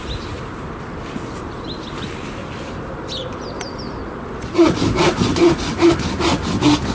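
Regular back-and-forth strokes of a hand saw cutting wood, about two and a half strokes a second, starting a little past the middle and fading near the end. Before that, faint chirps of sparrows.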